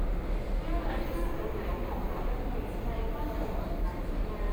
Guting Station, Taipei - On the platform
in the Station, On the platform, Binaural recordings, Zoom H4n+ Soundman OKM II
Daan District, Taipei City, Taiwan, 6 February 2014